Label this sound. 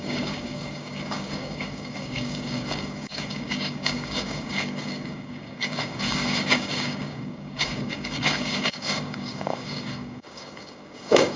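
hands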